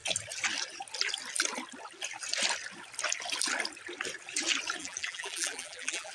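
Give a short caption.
Water trickling and splashing as a 10-foot Pelican Argo 100XR kayak is paddled: paddle blades dipping and dripping, and water running along the hull, as an unbroken run of small splashes.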